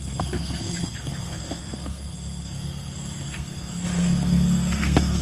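Night insects trilling steadily, a fine high pulsing chorus, over a low hum that grows louder about three and a half seconds in.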